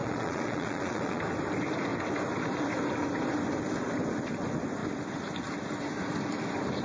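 A boat's engine running steadily with a constant rush of water and ice as it moves through broken plate ice, with light crackling of ice pieces.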